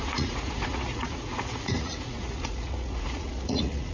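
A metal fork stirring instant noodles in a pot, clinking against the pot a few times, the loudest clink near the end.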